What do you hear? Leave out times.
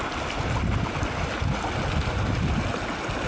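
River water rushing steadily through channels in granite rock.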